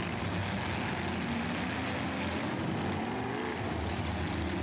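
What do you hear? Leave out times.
Several full-size demolition derby cars' engines running and revving together, a steady loud din with pitches rising and falling as the drivers work the throttles.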